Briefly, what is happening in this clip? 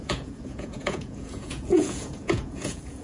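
Handling noises of an M1 Mac mini being moved on a wooden desk by gloved hands and having its cables plugged in.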